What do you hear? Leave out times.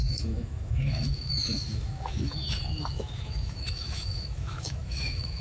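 Outdoor forest ambience.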